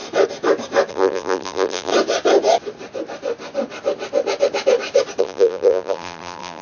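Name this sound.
cotton rubbing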